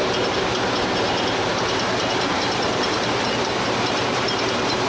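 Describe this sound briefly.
A combine unloading barley into the dump body of a truck: a steady, dense rattle of grain streaming out of the unloading auger and hitting the truck's body. It starts abruptly.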